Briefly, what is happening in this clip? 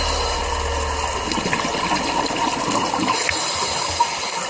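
Underwater sound of scuba diving.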